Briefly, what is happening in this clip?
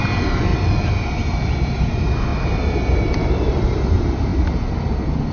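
Twinstar twin-motor RC model plane flying past and climbing away.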